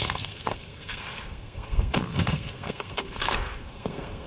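A single fullbore target rifle shot right at the start, then a string of sharp clicks and knocks about two seconds later.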